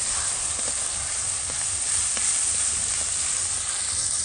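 Ground ginger-garlic and spice pastes sizzling steadily in hot mustard oil in a metal kadai, stirred with a spatula, with a few faint taps of the spatula.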